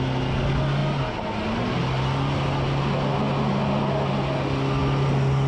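Four-wheel drive's engine held at high, steady revs under load while it works at a steep dirt obstacle, over a rushing haze of tyre and dirt noise. The revs sag briefly about a second in, then pick back up and hold; the vehicle is struggling for grip.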